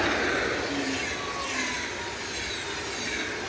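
Electric-hauled passenger train passing close by at speed. The locomotive goes by at the start, the loudest moment, followed by the steady rumble and hiss of the passenger coaches' wheels rolling over the rails.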